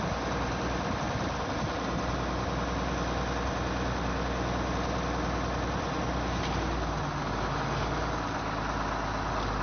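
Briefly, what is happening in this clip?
John Deere 4440 tractor's six-cylinder turbo diesel idling steadily.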